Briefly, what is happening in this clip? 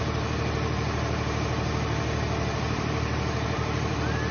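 Heavy hydraulic scrap-car baling machinery running with a steady, unchanging hum, with no crushing or impacts.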